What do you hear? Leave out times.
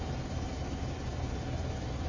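Steady, loud drone of an aircraft in flight: a low hum with one constant whine above it and a broad rushing noise over everything, unchanging throughout.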